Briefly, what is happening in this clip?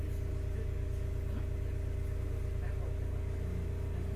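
Hakodate City Tram 3000-series car 3002 heard from inside, standing still. Its onboard electrical equipment gives a steady low hum with several fixed tones and a fast, even low throb.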